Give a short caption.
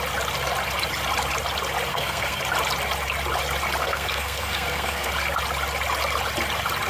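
Small shallow creek trickling over a low ledge: a steady babble of running water with many tiny splashes.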